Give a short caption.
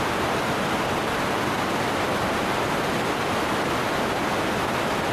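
A fast-running stream and waterfall rushing steadily in high water, an even hiss that does not change.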